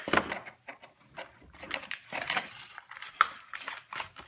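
Irregular clicks and crinkles of a small toy's plastic packaging being handled and knocked on a wooden table.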